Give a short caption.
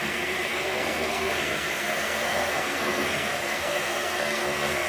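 Motorcycle engines running steadily as the bikes circle the vertical wooden wall of a Well of Death drum, a continuous loud engine drone.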